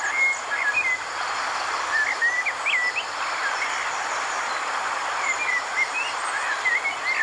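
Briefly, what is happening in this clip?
Small birds chirping in short rising and falling calls, in clusters, over a steady rushing noise.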